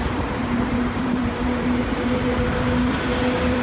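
Exo commuter train's double-deck passenger coaches rolling past: a steady rumble of wheels on rail with a constant hum running through it.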